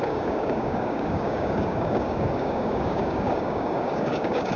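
Loud, steady rushing of the open, fast-flowing Zanskar River running beside the ice shelf.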